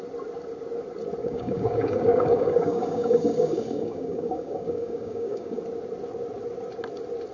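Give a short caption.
Scuba diver breathing through a regulator underwater, heard from the camera.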